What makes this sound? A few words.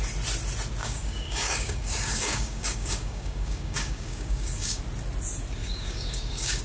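bricks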